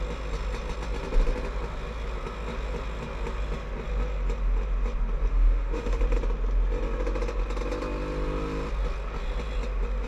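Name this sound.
dirt bike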